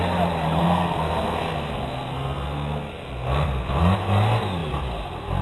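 Toyota off-road 4x4's engine working under load as it climbs a steep creek bank, then revving hard up and down several times about three and a half seconds in as it claws its way up.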